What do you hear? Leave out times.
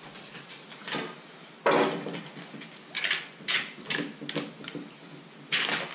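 Kitchen handling sounds: the rustle of butter's paper wrapper and a table knife scraping butter across a slice of dark bread on a plate, among short clicks and knocks.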